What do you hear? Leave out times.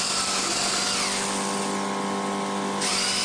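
Corded electric chainsaw cutting down through a thick wooden table-top panel: a steady motor whine that wavers in pitch as the chain works through the wood.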